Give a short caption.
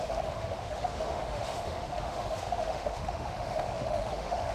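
Shallow floodwater rushing and splashing steadily along a narrow channel and through a mesh fish trap.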